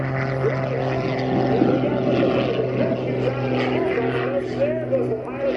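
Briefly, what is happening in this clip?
Propeller engine of an MXS aerobatic plane running with a steady drone, over the rushing noise of a jet-powered school bus racing down the runway.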